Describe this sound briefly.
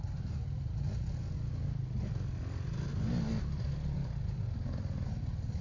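Husqvarna two-stroke enduro motorcycle being ridden, its engine revving up and down with some clatter.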